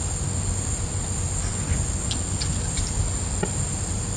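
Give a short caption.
Steady high-pitched insect chorus, like crickets, over a low background hum.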